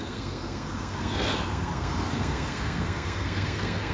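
Road traffic on a wet street: a steady low rumble with tyre hiss, and a brief louder hiss about one and a half seconds in.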